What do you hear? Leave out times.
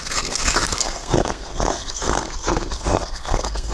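Crushed ice being bitten and chewed close to the microphone: a dense, continuous run of crisp crunches. A metal spoon scrapes and scoops through the ice in a plastic tub between bites.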